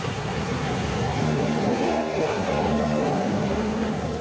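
A steady engine-like drone with a pitched hum that wavers slightly in pitch.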